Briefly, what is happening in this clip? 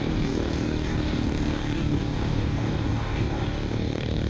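Motorcycle engine running under way, heard from on the bike, its pitch shifting up and down several times with the throttle.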